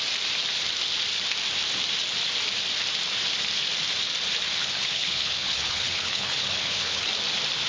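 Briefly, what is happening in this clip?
Heavy downpour: a steady, loud hiss of rain falling on a waterlogged street and pavement.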